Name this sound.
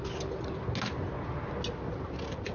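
food handling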